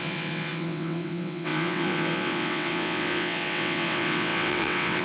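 Wood router with a bowl and tray bit running and cutting a pass around the inside of a hollowed tree-trunk ashtray: a steady motor whine over cutting noise, which grows louder and fuller about one and a half seconds in.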